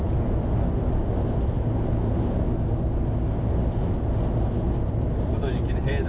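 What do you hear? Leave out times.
Steady low drone of a lorry's engine and tyre and road noise heard inside the cab at motorway speed.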